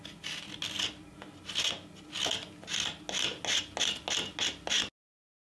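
Wooden-handled hand carving tool scraping and cutting into the dry deadwood of a cypress trunk base, in a run of short strokes that quicken to about two or three a second. The sound cuts off suddenly near the end.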